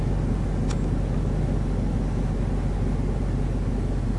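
Steady low drone of a vehicle engine running at idle, even and unchanging, with one faint click about a second in.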